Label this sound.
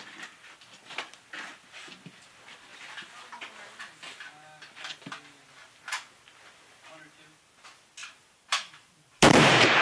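rifle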